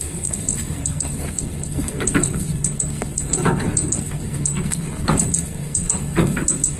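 Irregular light clicks and rustles, a few a second, of footsteps and rice plants brushing as someone walks along a dirt path between ripe rice paddies, over a faint steady low hum.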